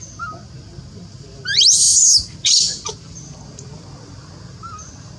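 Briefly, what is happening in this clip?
Baby macaque crying in high-pitched squeals that sweep sharply upward.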